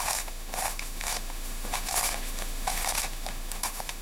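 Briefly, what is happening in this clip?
Plastic face-turning octahedron twisty puzzle being turned by hand: a string of sharp, irregular clicks and clacks as its layers are twisted and snap into place. The rapid repeated turns of the r U r' U' sequence swap two center pieces.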